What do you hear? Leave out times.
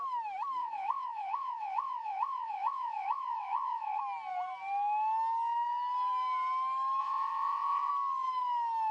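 Indian police siren sounding a fast yelp.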